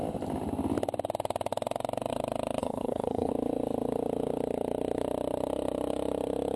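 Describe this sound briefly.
Honda CRF230L dual-sport motorcycle's single-cylinder four-stroke engine running while riding a dirt trail, heard from a camera mounted on the bike.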